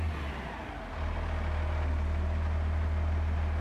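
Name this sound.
wheel loader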